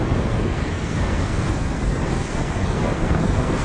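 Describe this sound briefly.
Steady wind buffeting the microphone and seas rushing along the hull of a sailing yacht under way in a strong wind and lumpy swell.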